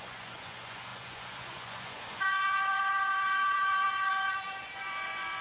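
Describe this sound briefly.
Boat horns sounding over steady engine and water noise.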